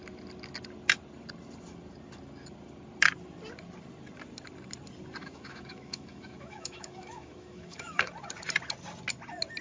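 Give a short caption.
Steel engine parts and a hand tool clinking and scraping against each other and the aluminium crankcase as a small four-stroke engine's crankshaft and connecting rod are worked loose: scattered sharp metallic clicks, a few of them much louder.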